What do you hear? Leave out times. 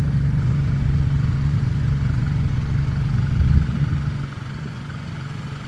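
A motor engine running steadily at a constant speed, a low hum.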